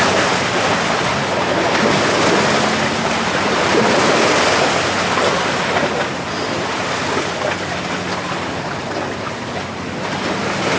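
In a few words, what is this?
waves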